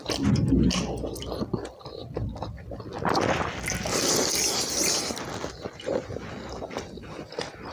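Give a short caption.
A person chewing and biting mouthfuls of fried chicken leg and water rice close to the microphone, with many wet clicks and smacks.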